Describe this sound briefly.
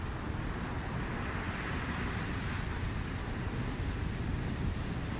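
Surf breaking and washing over rocky boulders, a steady hiss of foaming water.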